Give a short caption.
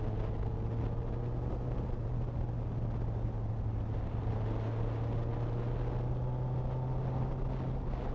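Motorcycle engine running at a steady road speed with wind rush on the microphone, its pitch drifting up and down a little as the speed changes.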